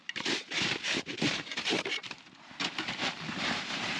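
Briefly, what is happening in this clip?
Shovels scraping and scooping packed snow.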